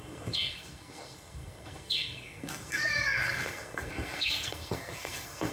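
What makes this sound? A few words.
animal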